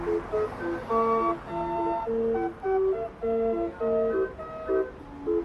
Turned by the hand of a woman in traditional dress.